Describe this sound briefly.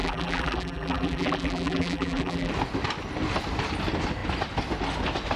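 Passenger coaches of an express train rolling past, their wheels clattering over the rail joints in a steady run of clicks and knocks.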